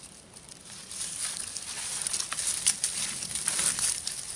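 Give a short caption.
Bark being torn and peeled by hand off a fallen tulip poplar branch: a crackling, tearing rustle with many sharp snaps.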